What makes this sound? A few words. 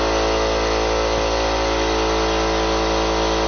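air compressor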